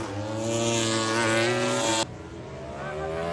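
MotoGP racing motorcycle engines at high revs, each accelerating with a steadily rising pitch. The sound cuts abruptly about two seconds in to a second bike accelerating. A short beep-like tone sounds at the very start.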